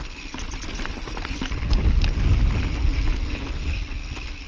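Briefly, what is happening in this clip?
Full-suspension mountain bike (2013 Tallboy LTc) descending a rocky dirt trail. The tyres rumble over the ground while the bike rattles and knocks over bumps and rocks.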